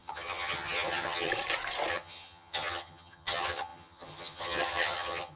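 Metal spoon stirring warm water in an enamel bowl to dissolve yeast and sugar, the liquid swishing in three bouts with short pauses between.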